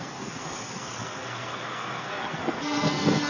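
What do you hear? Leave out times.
Semi-truck air horns blowing as tractor-trailers drive past over the drone of their diesel engines.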